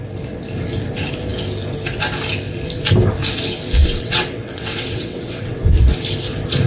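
A lemon half squeezed by hand, its juice trickling and dripping into the blender jar, with a few soft knocks of handling.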